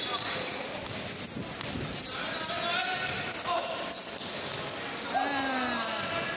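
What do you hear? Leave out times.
Live basketball game in a gym: a basketball bouncing on the hardwood court as players dribble and run, with many short high-pitched sneaker squeaks. Spectators and players call out and talk throughout, the sound echoing in the large hall.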